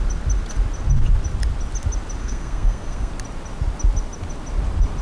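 An insect chirping: short, thin, high-pitched pulses repeating evenly at about five a second, over an uneven low rumble.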